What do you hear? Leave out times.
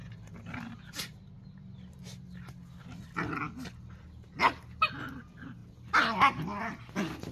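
Dogs play-fighting, a mother and her pups, giving short bursts of growls and barks while they wrestle.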